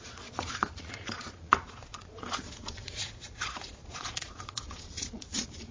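Dried, used paper coffee filter being torn by hand around the rim of a plastic lid: soft, short rips and rustles of thin paper. There is a sharp click a little under two seconds in.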